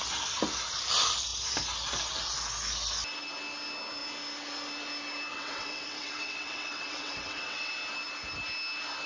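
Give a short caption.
A brush scrubbing a plastic PC case panel in soapy water.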